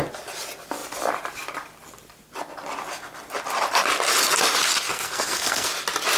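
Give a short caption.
A small cardboard box being opened.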